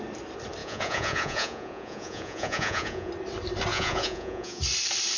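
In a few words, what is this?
frying pan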